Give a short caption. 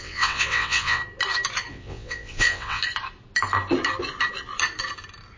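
Metal spoon stirring in a glass measuring cup of marinade, clinking against the glass many times with a bright ringing tone.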